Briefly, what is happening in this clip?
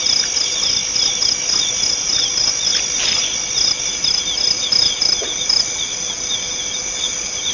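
Night insect chorus: insects chirring steadily in fast, high-pitched pulsing trills.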